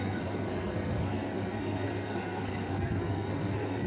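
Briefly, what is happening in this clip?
Airbus A350 jet engines, Rolls-Royce Trent XWBs, running at taxi power: a steady high whine over a broad rush of noise.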